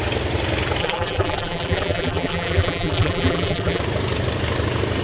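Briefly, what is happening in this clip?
A Class 20 diesel locomotive's English Electric 8SVT engine working hard as it approaches with a train of coaches, getting steadily louder. Its high turbocharger whistle holds steady.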